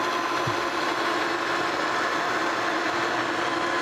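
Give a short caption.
Metal lathe running under a cut, its tool turning down the journal of a cane mill roller: a steady machine hum with a whine.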